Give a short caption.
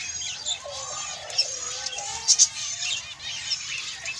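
A flock of budgerigars chirping and chattering.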